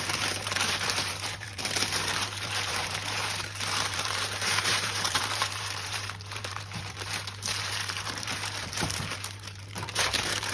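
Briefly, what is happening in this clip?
Baking paper and kitchen foil crinkling and rustling as they are handled and folded over meat in a baking tray.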